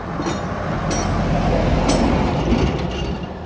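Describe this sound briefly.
A vehicle passing by on the road.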